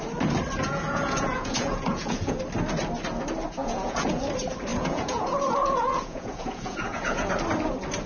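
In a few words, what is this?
bird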